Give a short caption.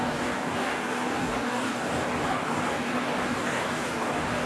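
Tour boat's engine running steadily under way, a constant drone with a steady rushing noise over it.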